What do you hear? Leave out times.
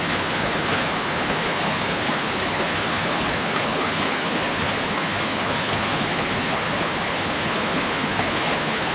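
Waterfall cascading: a steady, even rush of falling water.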